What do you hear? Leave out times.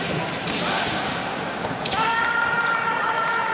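Bamboo shinai strike and crack in three sharp knocks during a kendo bout.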